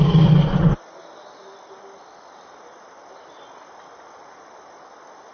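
A loud rumbling noise cuts off abruptly about half a second in, at an edit in the soundtrack, leaving a faint steady hiss with a few thin high tones, like distant insect ambience.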